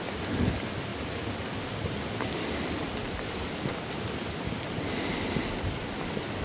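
Rain falling steadily, an even hiss of drops.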